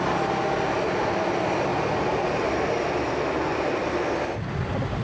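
Jet airliner's engines running with a loud, steady roar as the plane rolls along the runway. Near the end the sound turns duller and lower.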